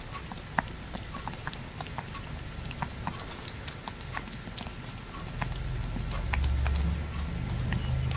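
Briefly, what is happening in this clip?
Kitten licking lickable paste treat from a squeeze tube: faint, quick wet clicks of its tongue at an irregular pace.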